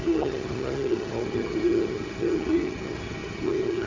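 A faint, indistinct voice, murmuring or humming in short wavering stretches with no clear words, over steady tape hiss.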